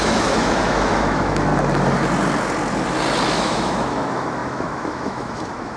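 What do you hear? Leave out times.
A road vehicle passes.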